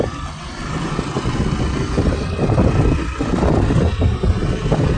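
Motorcycle running along the street, heard from on board, with an uneven low rumble of engine, road and wind noise.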